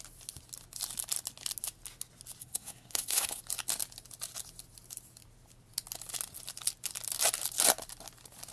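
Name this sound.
card pack wrapper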